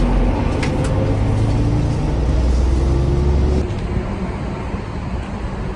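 Car on the move: a steady low engine and road rumble, with the engine note rising slowly. The rumble eases about four seconds in.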